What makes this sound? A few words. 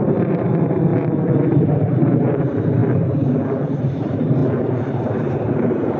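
jet engine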